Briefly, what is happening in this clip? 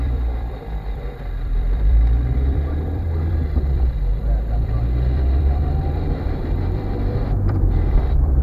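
Car engine and road noise heard from inside the cabin.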